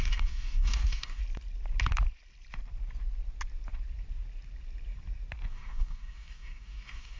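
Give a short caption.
Sea water splashing and sloshing around a plastic kayak as sharks thrash at the surface beside it, with a dozen or so sudden sharp knocks and splashes spread through.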